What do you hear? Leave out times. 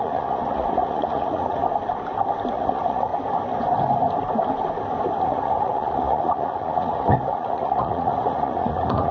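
Underwater swimming-pool ambience picked up by a camera lying on the pool floor: a steady, muffled hiss and rumble of the water with a few faint ticks.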